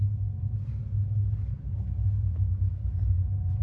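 Steady low machinery hum with a faint high tone that comes and goes.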